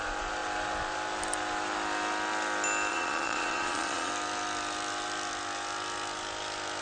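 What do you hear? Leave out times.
Small engine of a backpack power sprayer running steadily at a nearly constant pitch while disinfectant is sprayed.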